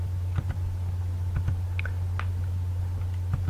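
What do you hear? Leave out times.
About ten scattered clicks from computer use, likely mouse and keyboard, irregularly spaced and a few in close pairs, over a steady low hum.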